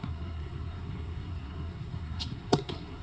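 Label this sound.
clicks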